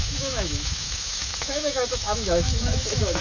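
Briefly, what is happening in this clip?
Pork neck and belly meat sizzling on a hot stone grill, a steady frying hiss.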